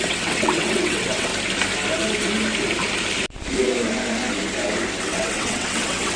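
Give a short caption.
Water splashing and sloshing as a crowd of ornamental fish thrash at the surface around a hand in the water.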